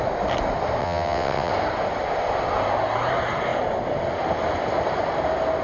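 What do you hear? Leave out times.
Off-road 4x4 engines running as they drive through a mud pit, over a steady outdoor din.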